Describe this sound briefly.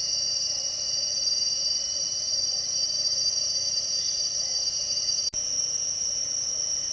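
Steady, high-pitched drone of a rainforest insect chorus, several insects buzzing at constant pitches with no pause.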